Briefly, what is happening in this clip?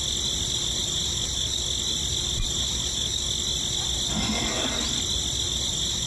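A steady, high-pitched tone throughout.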